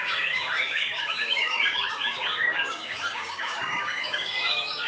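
White-rumped shama singing a fast, unbroken run of loud, varied whistles and chattering notes, with other caged birds singing over it.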